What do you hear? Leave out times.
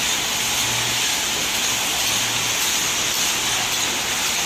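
Steady machinery noise.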